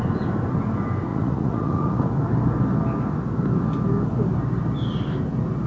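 Steady low outdoor background rumble and hum, such as distant traffic, with a faint short chirp about four and a half seconds in.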